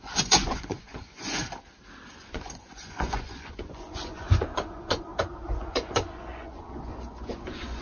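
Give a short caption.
Caravan blackout blinds being drawn shut.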